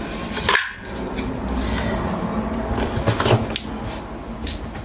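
Metal parts of a field-stripped Kel-Tec Sub-2000 carbine being handled for reassembly. There is a sharp click under a second in, then a few light metallic clinks with a brief ring around three and a half and four and a half seconds in.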